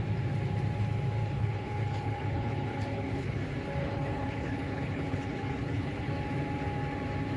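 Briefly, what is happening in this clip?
Claas Arion 440 tractor's diesel engine running under steady load, heard from inside the cab. A low, even drone with a thin steady whine over it that drops out a few times.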